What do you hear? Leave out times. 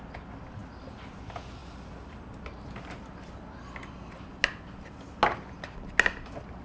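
Refrigerator's plastic toe panel being pulled off and handled.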